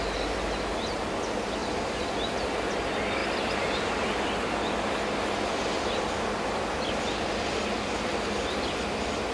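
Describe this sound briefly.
Steady low hum of a standing diesel locomotive idling, with small birds chirping over it.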